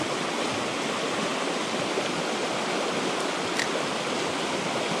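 Fast mountain stream rushing over rocky rapids: a steady, even rush of white water.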